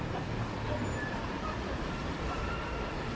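City street traffic noise with a vehicle engine's low, steady rumble that eases about half a second in.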